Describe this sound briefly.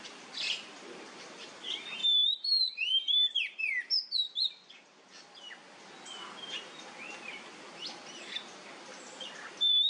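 Oriental magpie-robin singing loud, ringing whistled phrases in the 'nyemplong' style.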